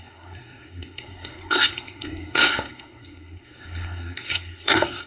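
A steel spoon clinking against a steel bowl while turning fish pieces coated in mustard paste: three sharp clinks with soft mixing between them.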